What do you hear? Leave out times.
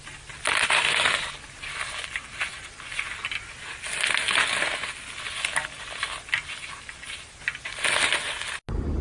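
Hands squeezing and kneading glitter slime: wet, sticky squelches and crackles.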